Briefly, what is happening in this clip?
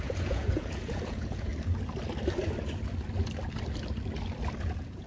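Shallow sea water lapping and trickling among breakwater rocks at the shoreline, over a low rumble.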